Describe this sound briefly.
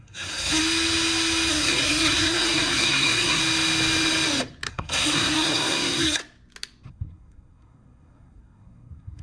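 Cordless drill pre-drilling pilot holes through a wooden roof board into the sides of a bird feeder. It runs in four spells, two pairs.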